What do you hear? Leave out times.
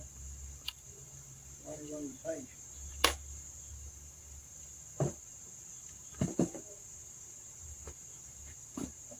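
Scattered faint clicks and knocks of a Killer Instinct Boss 405 crossbow being handled and set up.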